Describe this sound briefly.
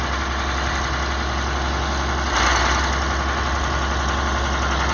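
Case 970 tractor engine idling steadily.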